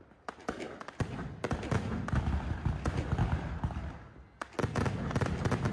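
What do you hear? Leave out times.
Fireworks going off in a dense, continuous barrage of pops, bangs and crackle.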